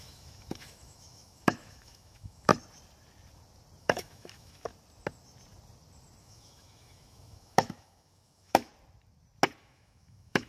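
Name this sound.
wood splitting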